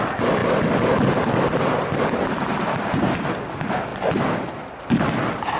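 Battle re-enactment gunfire: many scattered blank shots crackling at a distance, with a louder sudden bang about four and a half seconds in.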